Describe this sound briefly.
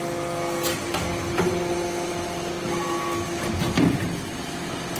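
Vertical hydraulic briquetting press running: a steady hum from its hydraulic pump, whose pitch shifts a few times as the ram cycles, with about five sharp metallic clanks from the ram and ejected briquettes.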